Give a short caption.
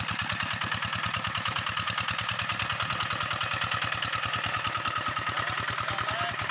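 Single-cylinder diesel engine of a two-wheel hand tractor chugging steadily with a fast, even beat as it drives its steel cage wheels through a flooded, muddy rice paddy.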